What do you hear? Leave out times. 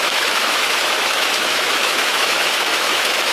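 Small waterfall trickling and splashing down a bank: a steady, even hiss of falling water that does not change.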